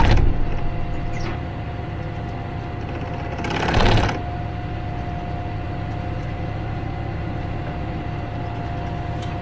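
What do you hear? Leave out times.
John Deere tractor's engine running steadily as it drives along a snowy trail, with a steady whine over a low rumble.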